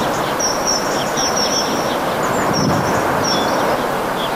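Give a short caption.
Outdoor ambience.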